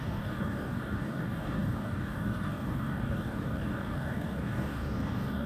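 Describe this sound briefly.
Steady low rumbling background noise.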